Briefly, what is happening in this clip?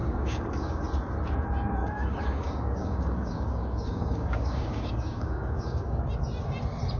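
Canaries chirping in short, scattered calls over a steady low background rumble.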